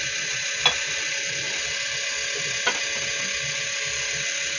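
Pork stew simmering under a glass lid in a non-stick pan, a steady sizzling hiss, with two light clicks about one second and three seconds in.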